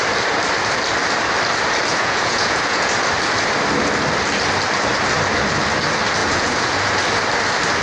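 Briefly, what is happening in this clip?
Steady rain falling on a corrugated roof: a dense, even hiss with scattered drop ticks, unchanging throughout.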